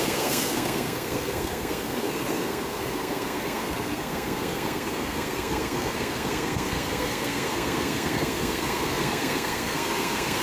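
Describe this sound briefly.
Ocean surf breaking and washing up the beach in a steady rush.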